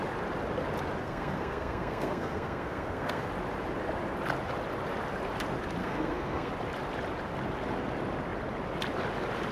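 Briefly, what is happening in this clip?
Steady rushing water noise, with a few faint ticks scattered through it.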